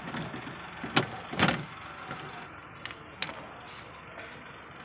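Hands working inside a car door around the window regulator and its plastic moisture barrier: a few light clicks and knocks, the two loudest about a second in and half a second apart, then fainter ones.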